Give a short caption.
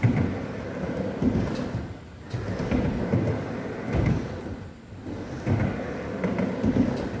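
Skateboard wheels rumbling as the board rolls back and forth across a mini ramp, the rumble swelling and fading with each pass. Several sharp clacks of the board and trucks striking the ramp come through.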